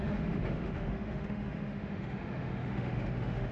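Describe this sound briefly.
Toyota LandCruiser 80 Series driving on soft beach sand, heard from inside the cabin: a steady engine drone over tyre and body noise, with scattered small knocks and rattles.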